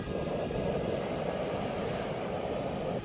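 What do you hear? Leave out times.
Gas-canister camping stove burner running steadily under a pot of water being heated.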